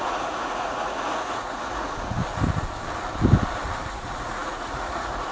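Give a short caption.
Borde self-pressurised petrol stove burning steadily with an even rushing noise as it heats a mess tin of water that is not yet at the boil.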